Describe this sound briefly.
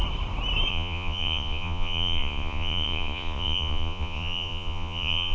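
Osprey calling.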